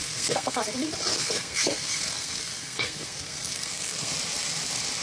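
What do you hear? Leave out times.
Chopped tomatoes frying in a metal kadai, with a steady sizzle.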